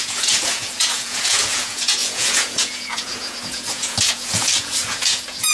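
A puppy moving about on a bed, its paws scrabbling and rustling on the sheet in short irregular bursts and knocks, with one brief high squeak near the end.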